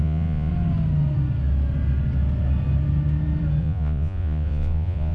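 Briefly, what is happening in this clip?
John Deere tractor engine heard inside the cab, running steadily under load while pulling a seed drill.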